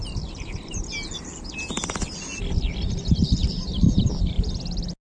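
Small songbirds chirping and twittering in many quick, overlapping high calls and short trills, with a few low thumps about three and a half seconds in; the sound cuts off suddenly near the end.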